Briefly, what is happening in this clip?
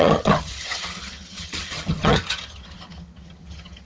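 Rustling and crinkling of packaging as softbox light stands are taken out and handled.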